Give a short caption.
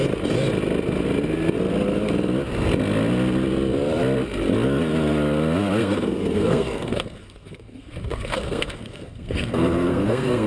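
Suzuki dirt bike engine revving up and down as it is ridden along a trail, its pitch rising and falling with the throttle and gear changes.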